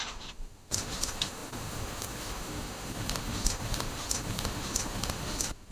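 Soft, close-miked rustling and crackling while cream is dabbed and spread on the face. It starts with a short patch of faint clicks and grows denser about half a second in, then drops away near the end.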